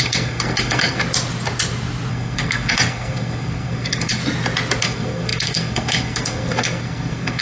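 Paper banknotes being thumbed through one by one while a stack of cash is counted: faint, irregular crisp flicks, a few a second, over a low steady hum.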